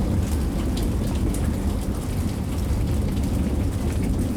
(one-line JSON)
{"title": "Suffex Green Ln NW, Atlanta, GA, USA - Winter Thunderstorm", "date": "2019-02-19 15:49:00", "description": "A recording of a thunderstorm we had back in February. We had about two weeks of horrible weather where we got nothing but rain. I suppose that's better than what some of the northern states had to deal with, but you better believe I was tired of this by week 2!\nRecorded on a Tascam Dr-22WL with \"dead cat\" windscreen and a tripod.", "latitude": "33.85", "longitude": "-84.48", "altitude": "296", "timezone": "America/New_York"}